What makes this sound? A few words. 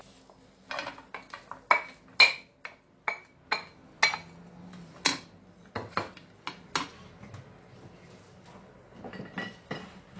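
frying pan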